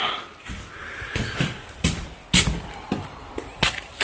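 Footsteps and light knocks, roughly one every half second, the loudest about two and a half seconds in, as someone walks across a wooden floor while handling a phone.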